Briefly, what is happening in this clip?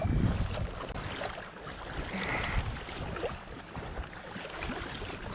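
Sea water sloshing and splashing against a boat's side, stirred by a sailfish held alongside in the water.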